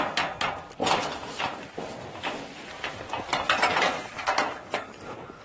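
Irregular clattering and rattling knocks, several in quick bursts, the loudest at the very start, about a second in and around four seconds in.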